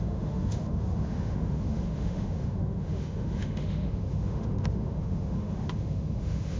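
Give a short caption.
Wind buffeting a descending gondola cabin, heard from inside as a steady low rumble, with a few faint clicks.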